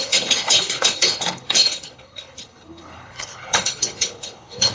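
Keys clinking and jangling against a scooter's metal and plastic front as they are fiddled with by hand: a quick run of sharp clinks over the first two seconds, a pause, then a few more clinks near the end.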